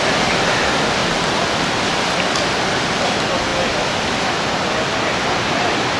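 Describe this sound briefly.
Steady, even rushing outdoor background noise with no distinct events, stepping slightly louder or quieter a few times.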